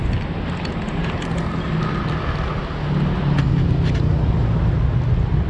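Low engine rumble of a motor vehicle, growing louder about halfway through.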